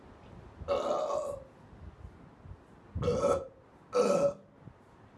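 A man burping three times: a longer burp about half a second in, then two shorter ones close together around two and a half and three and a half seconds in. The burps are brought on by drinking tap water.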